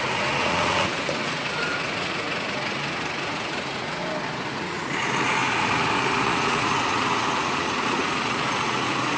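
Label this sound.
truck engine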